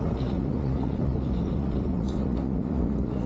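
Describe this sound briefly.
Steady road rumble of a vehicle driving on an unpaved gravel road, picked up by a roof-mounted camera, with a few faint sharp ticks over it.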